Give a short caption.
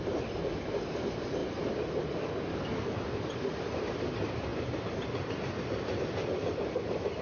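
KiwiRail DX-class diesel-electric locomotives passing close by, their engines running low with a steady high whine over them.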